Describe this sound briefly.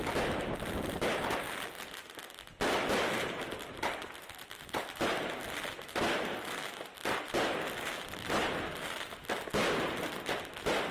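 Royal Fireworks 'Gate of Heaven 3' consumer fireworks cake firing shot after shot in quick succession, the sharp bangs over a continuous noisy rush.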